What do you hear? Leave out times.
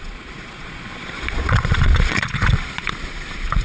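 Whitewater rapids rushing around a kayak, heard close up from a helmet-mounted camera.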